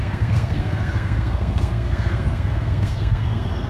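A Hero Honda Karizma ZMR motorcycle's single-cylinder engine running as a low steady rumble while the bike rides along at a distance. Birds call over it in short, falling chirps.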